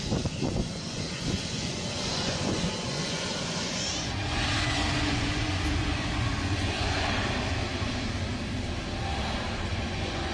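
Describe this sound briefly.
Airbus A350's Rolls-Royce Trent XWB jet engines running as the airliner starts its takeoff roll.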